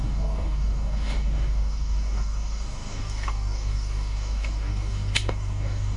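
Steady low mechanical hum, with a few sharp clicks and rustling as the buckles and straps of a child's life jacket are handled.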